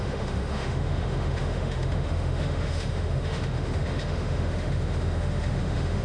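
Open-sided tour tram driving along a rough track: its engine running with a steady low hum while the body and frame rattle and clatter over the bumps.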